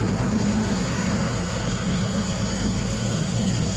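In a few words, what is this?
vehicle engine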